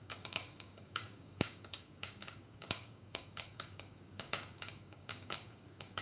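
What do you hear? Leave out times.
Mustard seeds popping in hot oil in a stainless steel pan as they temper, with fenugreek seeds frying among them.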